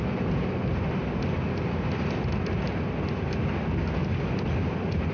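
Transit bus driving along, heard from inside the cabin: a steady engine and road rumble with scattered light clicks.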